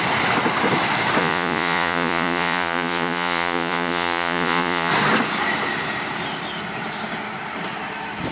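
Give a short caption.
A KAI CC203 diesel locomotive and its passenger coaches passing close at speed, with the steady clatter of wheels over the rails.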